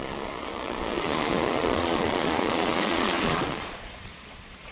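A small wave breaking and washing up the sand at the water's edge. The wash swells over about a second, holds for about two seconds, then fades away, over a low wind rumble on the microphone.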